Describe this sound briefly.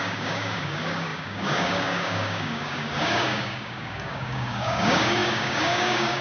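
Monster truck engine revving hard in repeated bursts, its pitch climbing and falling as the truck drives and jumps.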